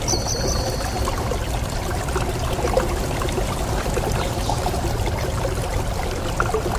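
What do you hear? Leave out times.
Steady rush of running or lapping water, with a few short, high, falling chirps now and then.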